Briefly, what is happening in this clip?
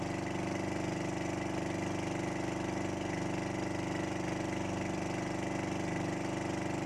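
Outrigger fishing boat's (bangka's) engine running steadily under way at cruising speed, with water rushing past the hull and outrigger.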